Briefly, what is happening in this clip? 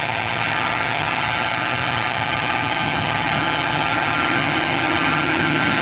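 Case IH Magnum 340 tractor's diesel engine running steadily under load as it pulls a laser land leveler, with a constant whine over a low hum, growing gradually louder as it comes closer.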